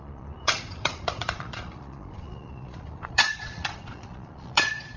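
A youth baseball bat smashes a small plastic RC car remote control against a concrete driveway: three sharp hits, about a second in, then twice more near the end. The last two hits carry a brief ringing ping from the bat, and small pieces clatter across the concrete after each hit.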